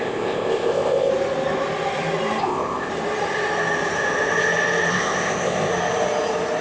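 Electric commuter train moving along the tracks through the station, a steady running noise with several held tones, loudest in the middle.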